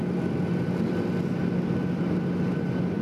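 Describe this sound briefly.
Cabin noise inside a Boeing 737-800 during the approach: the steady rush of airflow and the drone of its CFM56 turbofans. A constant low hum sits under it, with a fainter high whine.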